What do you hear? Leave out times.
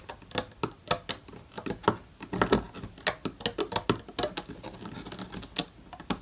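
Plastic Rainbow Loom hook clicking and tapping against the loom's plastic pegs as rubber bands are hooked and looped up: many small, irregular clicks.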